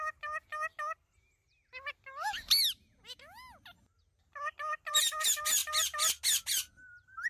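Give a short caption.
Indian ringneck parakeets calling: several bursts of rapid, harsh screeches, with pitched repeated chirps and a long thin whistled note between the bursts.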